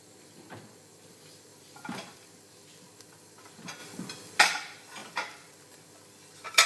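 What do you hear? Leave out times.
Omelette frying with a faint steady sizzle in a frying pan.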